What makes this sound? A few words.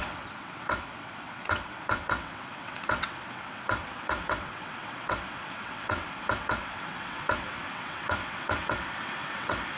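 clicks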